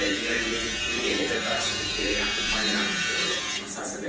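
Electric hair clippers running with a steady buzz during a boy's haircut, stopping near the end.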